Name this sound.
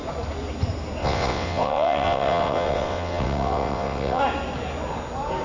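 sword fencing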